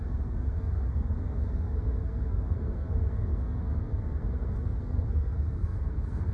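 Steady low hum and rumble from the docked M/S Baltic Princess cruise ferry's machinery, mixed with wind buffeting the microphone.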